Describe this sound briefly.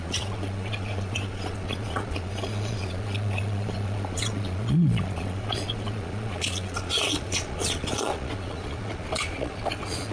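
Close-up eating sounds of a person chewing smoked pork leg: scattered wet smacks, bites and small crunches, with a faint steady hum underneath.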